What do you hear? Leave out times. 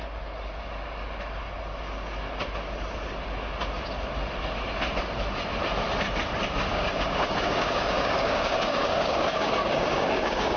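Passenger train passing through a station.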